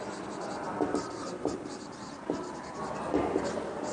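Felt-tip marker writing on a whiteboard: the rubbing of the pen strokes, with four short sharp ticks as the tip strikes the board about one, one and a half, two and a half and three and a third seconds in.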